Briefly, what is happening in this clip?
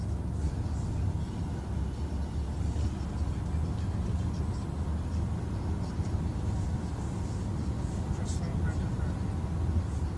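A car being driven, heard from inside the cabin: a steady low rumble of engine and tyres on the road.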